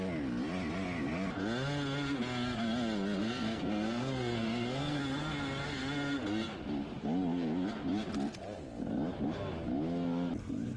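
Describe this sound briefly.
Enduro dirt bike engine being ridden hard off-road, its pitch rising and falling over and over as the throttle is opened and closed.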